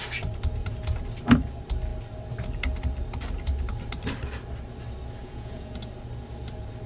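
Typing on a computer keyboard: a string of irregular key clicks as numbers are entered, with one louder click a little under one and a half seconds in.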